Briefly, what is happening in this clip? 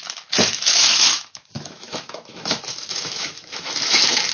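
Plastic parts bags crinkling and rustling as a cardboard toy box is opened and emptied, with scattered sharp clicks from the box and the bagged plastic pieces being handled and set down.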